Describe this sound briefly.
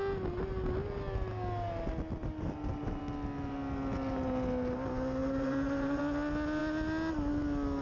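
Onboard sound of a 1000 cc racing superbike's engine on a wet track. The engine note rises and falls repeatedly as the bike accelerates and slows through corners, with a couple of sudden steps in pitch at gear changes, over a steady hiss of wind and spray.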